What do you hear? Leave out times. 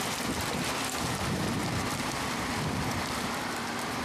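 Optare Versa single-deck bus driving slowly towards and past.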